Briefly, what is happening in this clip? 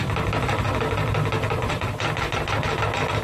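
Wooden spinning wheel running, a steady fast clicking whirr of the wheel and flyer, starting abruptly as the wheel is set turning.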